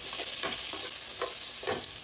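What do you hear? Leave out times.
Sliced onion frying in a little hot fat in an enamel pot.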